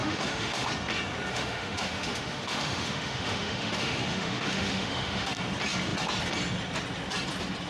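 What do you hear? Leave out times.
Pakistan Railways passenger coaches rolling past as the train pulls out of a station. Their wheels clatter over the rail joints in an irregular clickety-clack over a steady rolling rumble.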